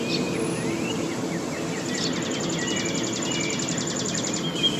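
Outdoor ambience of birds chirping with short calls over a steady hiss, with a fast, even trill lasting a couple of seconds in the middle.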